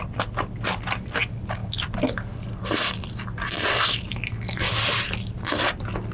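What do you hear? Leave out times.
Close-miked eating of spicy braised octopus, chicken legs and kimchi: biting and chewing, with many short wet clicks and crunches.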